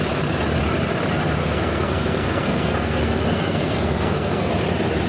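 Diesel engine of a multi-deck river passenger launch running, a steady low drone.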